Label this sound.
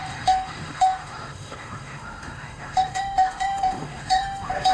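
bell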